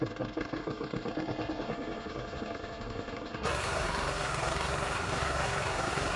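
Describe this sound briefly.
12 hp diesel engine running steadily under its own power, belt-driving a 3 kW alternator.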